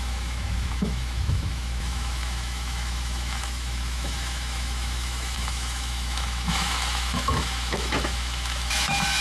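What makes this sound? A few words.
knife chopping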